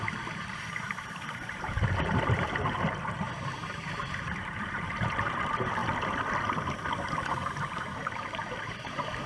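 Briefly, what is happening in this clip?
Underwater sound heard through a diving camera: uneven gurgling and rushing of water and bubbles.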